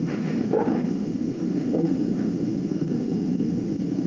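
A short animal call about a second in, with a fainter one near two seconds, over steady low background noise.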